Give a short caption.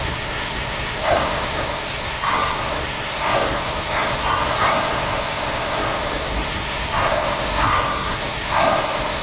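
Beagles baying as they run a hare.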